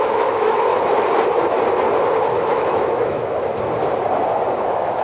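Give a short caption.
London Underground Victoria line train (2009 Stock) running at speed through a tunnel, heard from inside the carriage: loud, steady running noise of the wheels on the rails.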